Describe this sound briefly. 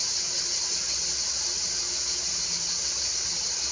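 Crickets chirring in a steady, unbroken, high-pitched drone.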